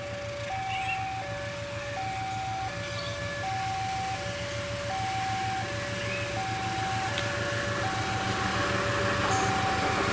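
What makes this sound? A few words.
train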